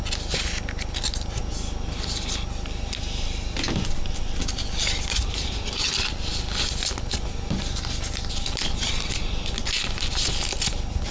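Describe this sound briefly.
Cellophane-wrapped trading-card packs being torn open and cards handled.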